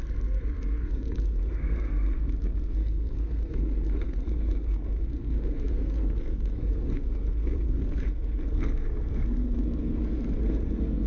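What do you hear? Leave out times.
Steady low rumble of wind buffeting a moving camera's microphone as a mountain bike rolls over a gravel dirt trail.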